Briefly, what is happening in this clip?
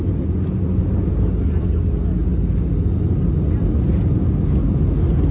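Airliner cabin noise from a window seat during takeoff.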